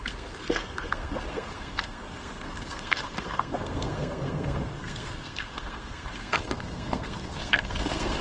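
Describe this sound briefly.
Kayak paddle strokes: the blades dip in and lift out with irregular small splashes and drips of water, over the lap of water on the hull.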